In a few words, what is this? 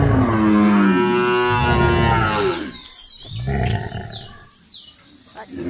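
cow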